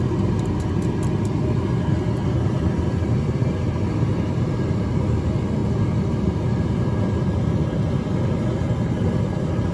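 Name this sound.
stall ambience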